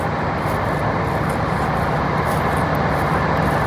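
Steady low rumble and hum of a running vehicle, slowly building a little.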